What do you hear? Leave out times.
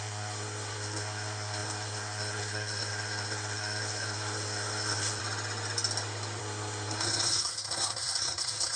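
Boxford lathe running with a steady low hum, taking a gentle facing cut on a thin aluminium plate held by its 3mm stud in an ER20 collet.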